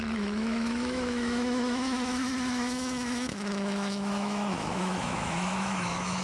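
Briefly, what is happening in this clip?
Toyota GR Yaris Rally1's turbocharged four-cylinder engine held at high revs as the car slides through a dirt corner, its pitch climbing slowly.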